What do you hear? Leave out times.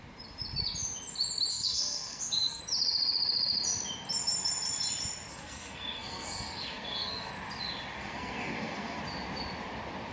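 Songbirds singing, with short chirps and fast trills in bunches, over steady outdoor background noise.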